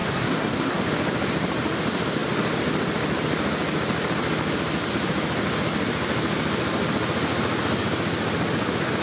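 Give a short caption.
BK 117 helicopter's twin turboshaft engines and turning main rotor running steadily on the ground before lift-off: a steady rush of turbine and rotor noise.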